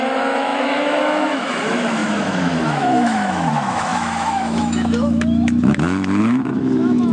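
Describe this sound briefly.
BMW E36 3 Series race car climbing to a hairpin: its engine revs rise up through a gear.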